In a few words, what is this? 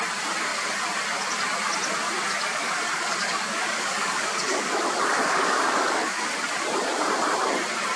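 ambient noise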